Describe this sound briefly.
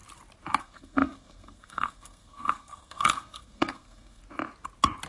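Chalk being bitten and chewed close to the microphone.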